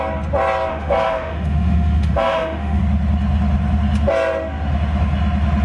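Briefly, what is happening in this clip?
Florida East Coast Railway diesel freight train approaching.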